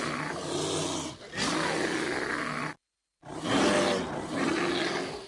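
Sound-designed giant ground sloth (Megatherium) roars built from bear, moose and library monster recordings: two long, deep roars, the first already under way and the second starting about halfway through after a short silence.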